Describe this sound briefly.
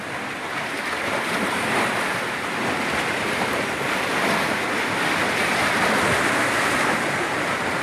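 Sea surf breaking and churning against shoreline rocks and pier pilings.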